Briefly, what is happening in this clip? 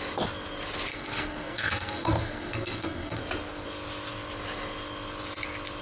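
Light, scattered clicks and knocks of small metal moped-engine parts being handled over a faint steady hum.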